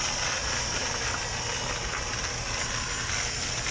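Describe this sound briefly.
Handheld electric glass polisher whining steadily as its pad works on window glass.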